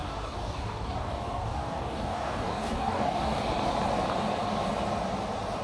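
Goods train wagons rolling past on the adjacent track, a continuous rumble of steel wheels on rails that grows louder about two and a half seconds in and eases near the end.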